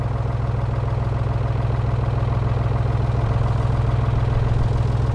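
Ford tractor engine idling steadily.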